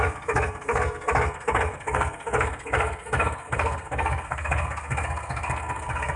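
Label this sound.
tractor engine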